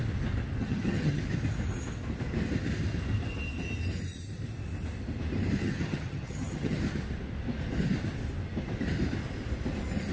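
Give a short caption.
Intermodal freight train of double-stack container well cars and trailer flatcars rolling past: a steady rumble of steel wheels on the rails, with recurring clicks as the wheels pass.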